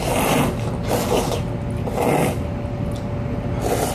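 Noodles being slurped: about five short, noisy slurps, the loudest about two seconds in.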